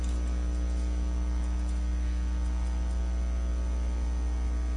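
Steady low electrical mains hum with a ladder of higher overtones, unchanging throughout, with nothing else audible.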